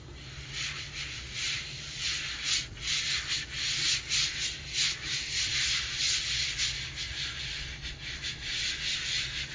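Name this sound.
table wiping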